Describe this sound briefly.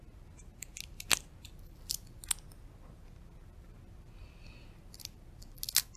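Brittle roasted chestnut shells cracking and being peeled by fingers.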